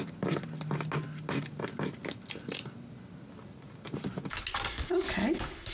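A handheld adhesive tape runner drawn across cardstock, giving a quick run of crackling clicks for about three seconds. Paper and cardstock rustle and shuffle as the pieces are handled near the end.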